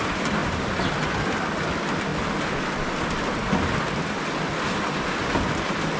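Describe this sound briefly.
Steady rainfall, an even hiss that does not let up, with a few faint scattered drip ticks.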